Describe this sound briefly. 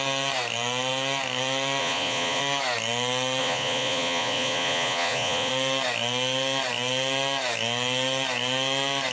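Gasoline chainsaw ripping a hardwood log lengthwise into planks, engine held at high revs.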